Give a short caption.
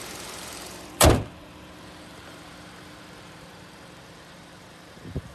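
2013 Hyundai Sonata (YF) engine idling.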